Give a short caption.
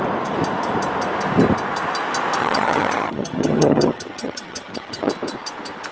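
An EMD GP40-2 diesel locomotive and its GP30 road slug running light and approaching at low speed. The GP40-2's turbocharged V16 EMD 645 engine gives a steady running sound that swells and fades.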